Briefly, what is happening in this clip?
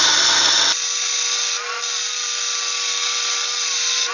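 Belt grinder running while a forged steel knife blade is ground against the belt, giving a steady hum with a grinding hiss.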